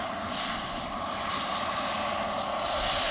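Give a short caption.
Giant-scale radio-controlled EC-145 model helicopter's turbine engine whining steadily over its rotor noise.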